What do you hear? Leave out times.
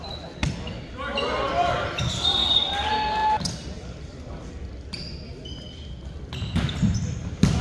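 A volleyball rally in a large gym: the ball served and struck in sharp knocks, sneakers squeaking briefly on the hardwood court, and players shouting calls.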